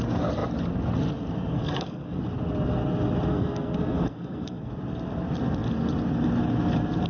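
Steady engine and road rumble inside a moving truck's cab, with a few light clicks and rattles.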